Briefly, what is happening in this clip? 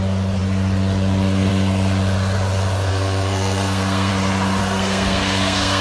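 Twin turboprop engines of an OV-10 Bronco running on the ground.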